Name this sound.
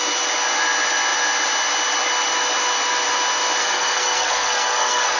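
bandsaw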